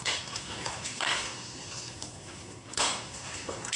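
Sleeved trading cards handled on a cloth playmat: four or five brief swishes and taps, about a second apart, as cards are picked up, slid and set down.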